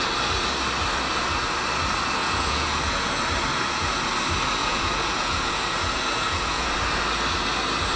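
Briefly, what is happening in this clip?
Handheld heat gun running, its fan blowing a steady hiss while it heats wood-burning gel paste to scorch the wood.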